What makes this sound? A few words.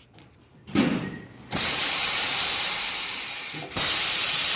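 compressed air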